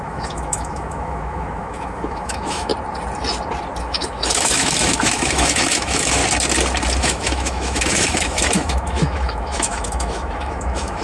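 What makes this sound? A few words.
eating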